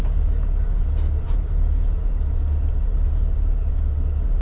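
Intercity coach engine running with a steady low rumble, heard from inside the bus.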